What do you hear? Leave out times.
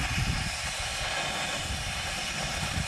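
Plasma cutter running continuously: a steady hiss of the arc and air jet as it cuts through the nut on a bulldozer blade's cutting-edge bolt.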